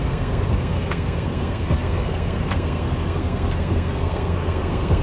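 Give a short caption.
Coach bus's diesel engine running low and steady at slow speed as the bus pulls forward out of its parking spot.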